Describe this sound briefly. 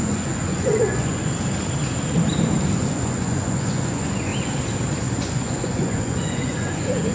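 Steady high-pitched drone of insects in the forest, with a few faint bird chirps now and then.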